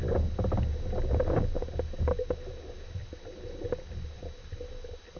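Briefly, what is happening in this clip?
Underwater sound through a speargun-mounted camera: a steady low rumble of water moving past the housing.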